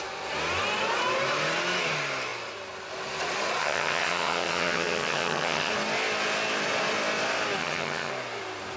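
Lada Niva's engine revving hard while stuck nose-first in deep mud and trying to reverse out. The revs climb, dip briefly about two and a half seconds in, climb again and hold high, then fall away near the end.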